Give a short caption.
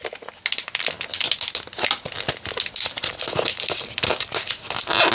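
Printed plastic wrapper crinkling and tearing as it is peeled off a hard plastic capsule ball, a dense, crackly rustle.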